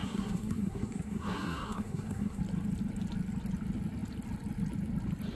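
Sea water sloshing and splashing around a swimmer and a large speared grouper at the surface, over a steady low rumble, with a brief splash about one and a half seconds in.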